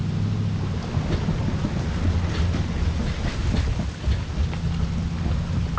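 Pickup truck towing a small boat on its trailer up a launch ramp, heard from on the boat: a low engine hum and road rumble, with scattered rattles and clicks of the boat and trailer and wind buffeting the microphone.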